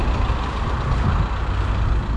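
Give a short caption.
Road traffic passing, a heavy vehicle's engine making a steady low rumble.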